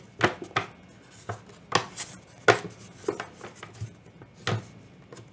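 A folded letter-size paper box being creased by hand: irregular short crackles and rustles of paper as the folded lip is pressed and turned around the box's rim.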